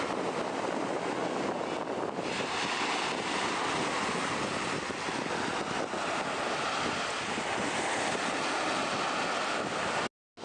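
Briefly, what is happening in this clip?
Small sea waves breaking and washing up a sandy beach, with wind buffeting the microphone.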